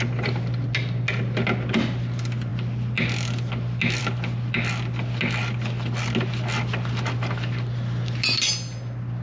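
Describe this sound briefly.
Hand ratchet and metal tools clicking and clinking in single sharp strokes as a 13 mm brake caliper bolt is worked loose.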